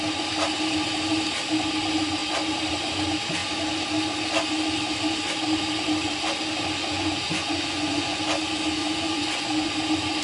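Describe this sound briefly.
Prusa MK4 3D printer running a Benchy print at 120 mm/s: a steady hum from its motors and cooling fans, with faint regular ticks.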